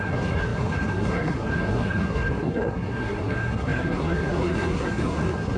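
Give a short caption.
CSX freight train of covered grain hoppers rolling steadily past a grade crossing: a continuous rumble of steel wheels on the rails, with a few sharp clanks. Over it the crossing's warning bell rings on one steady high note.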